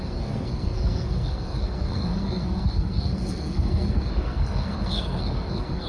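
An insect, cricket-like, trilling steadily on one high, thin, slightly pulsing note, over a low rumble.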